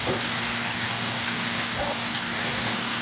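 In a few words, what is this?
TIG welder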